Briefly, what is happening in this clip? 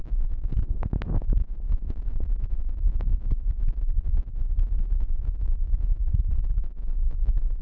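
Wind buffeting the microphone: a steady, loud low rumble, with many small clicks and crackles scattered through it.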